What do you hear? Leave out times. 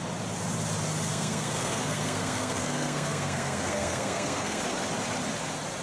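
MAN tanker truck and trailer driving along a wet road toward the listener: a steady diesel engine note under a broad hiss of tyres on the wet surface.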